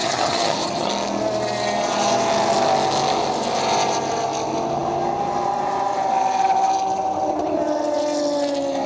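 Engines of several sports-car race cars at racing speed, overlapping in a continuous loud engine sound whose pitch slowly rises and then falls as the cars pass.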